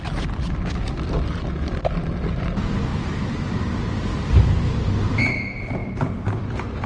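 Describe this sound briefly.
RV cassette toilet tank rolling on its small wheels, a rattle of clicks over a low rumble.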